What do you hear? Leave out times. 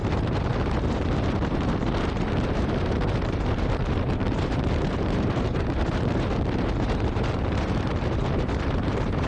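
Steady wind rush buffeting the microphone of a motorcycle ridden at highway speed, with the road and engine noise of the bike lost under it.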